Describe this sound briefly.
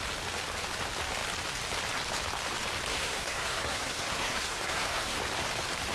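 Steady heavy rain drumming on a tent's fabric: a dense, even patter of drops.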